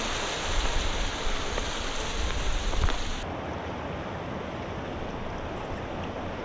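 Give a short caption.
Steady rush of river rapids.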